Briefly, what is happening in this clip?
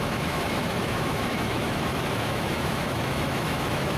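Container ship's engine-room machinery running: a loud, steady din with a constant high whine over a low hum.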